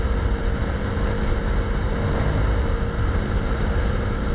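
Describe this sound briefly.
2016 KTM 390 motorcycle's single-cylinder engine running steadily while riding at an even speed, its pitch holding level, with a dense low rush of wind and road noise underneath.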